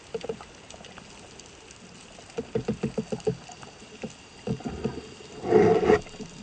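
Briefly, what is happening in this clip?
Underwater sound picked up through a speargun-mounted camera's housing: water rushing and bubbling, with irregular thumps and knocks.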